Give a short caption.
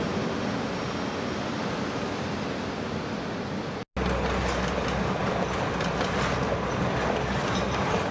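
Surf and wind noise.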